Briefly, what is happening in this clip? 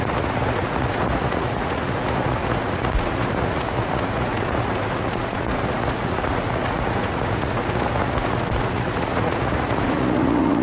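Steady hiss and scattered crackle of an old optical film soundtrack.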